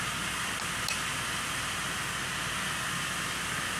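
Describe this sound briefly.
Burning model volcano erupting with a steady fizzing hiss as it throws out sparks and ash.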